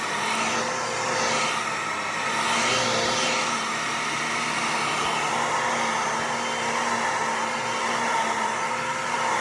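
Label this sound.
vacuum cleaner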